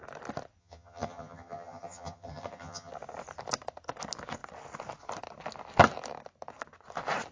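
Sticky tape being picked at and peeled off a toy's cardboard-and-plastic window box, with irregular crinkling of the plastic and one sharp click about five and a half seconds in.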